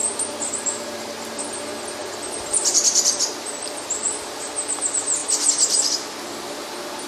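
Small woodland songbirds calling: thin, very high-pitched call notes repeated throughout, with two short, rapid trilled phrases about two and a half and five and a half seconds in.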